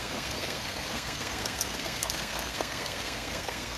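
Small wood fire on the ground crackling, a steady hiss with a few sharp pops around the middle.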